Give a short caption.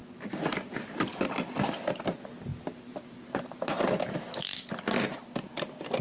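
Clear plastic packaging and its tape being slit with a utility knife and worked off a cube: scattered crinkles, crackles and ticks.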